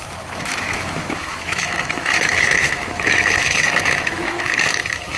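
Small plastic wheels of a child's three-wheeled kick scooter rolling over asphalt, a steady rolling noise that grows louder about two seconds in.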